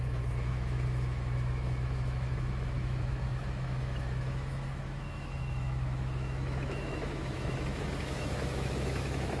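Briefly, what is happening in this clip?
Heavy diesel engine running steadily at a low, even drone.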